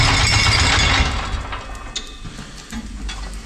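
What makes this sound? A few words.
diesel engine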